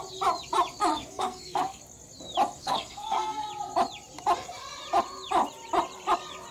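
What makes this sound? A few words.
chicken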